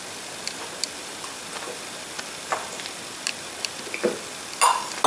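Someone drinking from a wine glass: faint scattered clicks over quiet room tone. Near the end comes a sharp clink of the glass, the loudest sound, with a ringing tail.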